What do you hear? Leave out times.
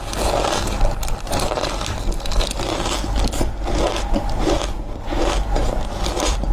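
Crushed matcha ice crunching and crackling as it is bitten, chewed and squeezed in gloved hands, a dense unbroken stream of crisp crackles picked up close to a clip-on microphone.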